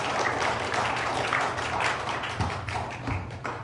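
Congregation applauding, a dense patter of many hands clapping that thins out and fades near the end.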